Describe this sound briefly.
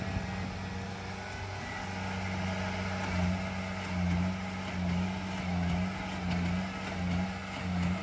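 Compact tracked rice combine harvester running while it cuts rice: a steady engine hum under a clatter of machinery.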